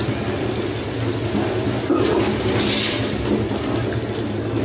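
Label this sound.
frying food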